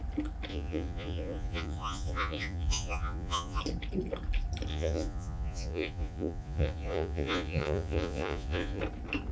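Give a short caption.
Close-miked chewing of rice and salted pollock roe.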